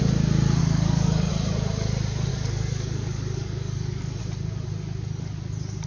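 A motor vehicle's engine running steadily with a low hum, loudest about half a second in and slowly growing fainter as it moves off.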